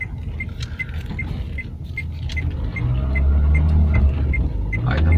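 Car engine heard from inside the cabin, its low rumble growing louder and rising in pitch from about three seconds in as the car accelerates through a gear change. A steady light ticking, about two and a half ticks a second, runs through it.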